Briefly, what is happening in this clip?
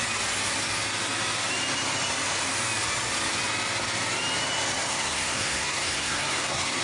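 Miele C3 Complete canister vacuum switched on.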